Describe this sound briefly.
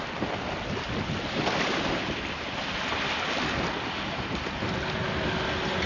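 Lake waves washing in the shallows and splashing around a paddleboard as it is towed through the surf, with wind buffeting the microphone; a steady, unbroken rush of water and wind.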